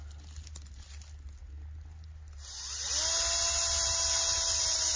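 An electric drill boring a tap hole into a birch trunk for sap: after some faint rustling, it spins up with a quickly rising whine about three seconds in and runs on steadily.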